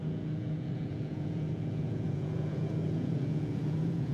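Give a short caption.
A pack of compact speedcars' engines running together in a steady drone.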